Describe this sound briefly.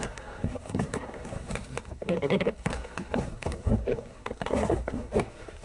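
Plastic trim tool prying at a car's interior door-panel trim: irregular clicks, taps and plastic creaks as a hidden retaining clip is worked loose.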